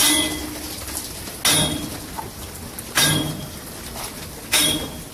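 Hammer blows on metal, four evenly spaced strikes about a second and a half apart, each ringing briefly.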